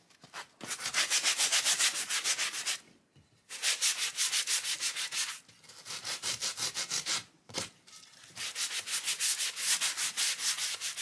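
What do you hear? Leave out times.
Hand sanding block with sandpaper rubbed quickly back and forth along a wooden guitar neck, sanding off dried clay-mud stain.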